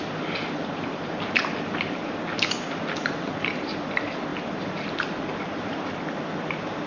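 A person chewing and biting into honey garlic beef jerky, with several short sharp clicks as the teeth work the meat.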